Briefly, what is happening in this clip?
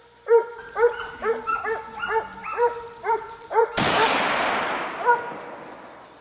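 Hunting dogs barking in a chase after a wild boar, several dogs overlapping in quick repeated barks.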